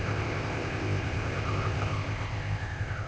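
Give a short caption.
2021 Yamaha X-MAX 300 scooter's single-cylinder four-stroke engine revved in a few short blips.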